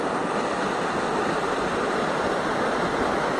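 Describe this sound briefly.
Mountain stream rushing over rocks as a steady hiss of water.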